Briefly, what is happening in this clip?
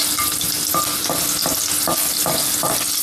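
Mustard seeds and green chillies sizzling and crackling in hot oil in a kadai while a wooden spatula stirs and scrapes the pan: a tempering being cooked through.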